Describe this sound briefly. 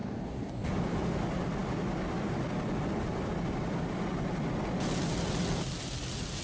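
Pickup truck driving at highway speed, heard from inside the cab: steady engine drone and road noise.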